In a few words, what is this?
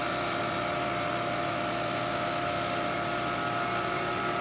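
machine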